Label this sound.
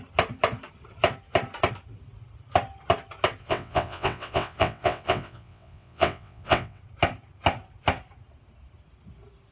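clicks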